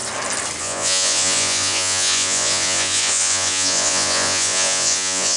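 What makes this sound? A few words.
frying pan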